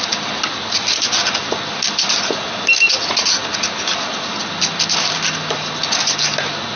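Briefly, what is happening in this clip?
Kitchen knife scraping and paring the skin off a raw parsnip in quick, irregular strokes.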